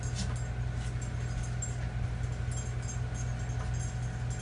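A steady low hum, with faint rustling and light clicks now and then.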